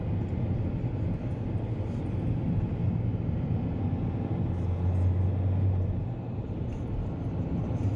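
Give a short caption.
Car interior noise while driving: a steady rumble of engine and tyres on the road.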